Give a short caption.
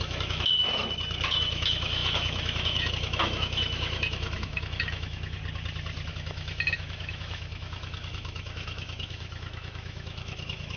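Old 1942 Chevrolet truck engine idling steadily with an even, low firing beat.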